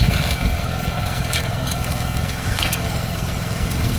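A steady low engine hum, as of an engine idling, with a few faint clicks.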